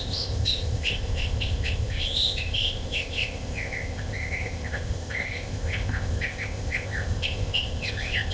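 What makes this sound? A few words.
birds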